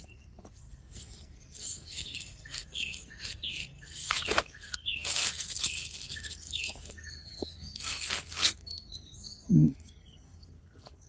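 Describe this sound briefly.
Macaque biting and chewing a large fruit.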